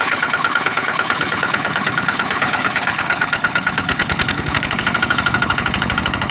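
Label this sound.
tractor engine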